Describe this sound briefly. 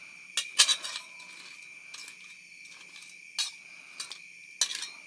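Metal ladle and stainless-steel lid clanking against a stainless pot of boiling seafood.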